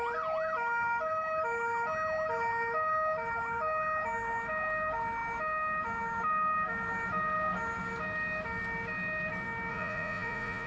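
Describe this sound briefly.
Siren and Fiamm warning horns of a Volkswagen Crafter ambulance on an emergency run.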